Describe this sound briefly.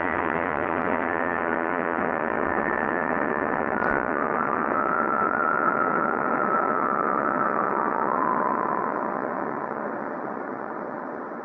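Closing logo sound: a hazy, rushing wash with a few faint high tones drifting through it, fading slowly towards silence.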